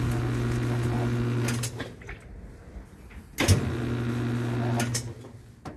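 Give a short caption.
Whirlpool-built top-loading washer's direct-drive motor humming steadily in the spin cycle.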